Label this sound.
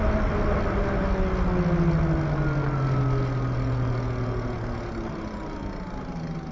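ebike motor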